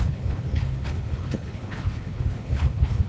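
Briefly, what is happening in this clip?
Container freight train wagons rolling past in a steady low rumble, with wheels clacking over the rail joints now and then.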